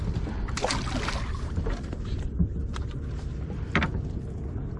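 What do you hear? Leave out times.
Water lapping and splashing against a kayak hull, with a few sharp clicks from fishing gear being handled.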